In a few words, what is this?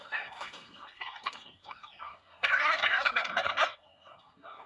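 turkey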